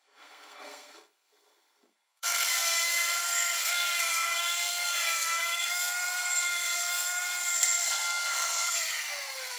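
Handheld electric belt sander running on a block of wood: a loud, steady motor whine that starts abruptly a couple of seconds in and falls in pitch near the end as it winds down. Before it, a few soft rubbing sounds of wood being handled on the bench.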